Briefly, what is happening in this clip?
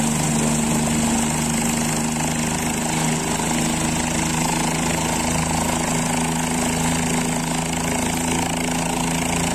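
A helicopter running on the ground at idle. It makes a steady engine drone with a constant high whine over it, unchanging throughout.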